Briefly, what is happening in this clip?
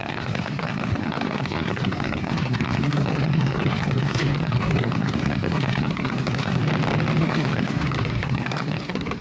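Steady rain on window glass, many small drops ticking.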